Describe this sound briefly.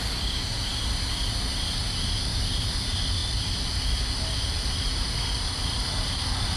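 Night-time insect chorus, crickets chirping steadily, a pulsing chirp with a constant high trill above it.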